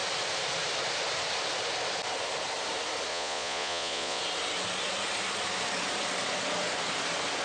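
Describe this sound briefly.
3-rail O-gauge model passenger train with silver streamlined cars rolling along the track: a steady rush of wheels on rails.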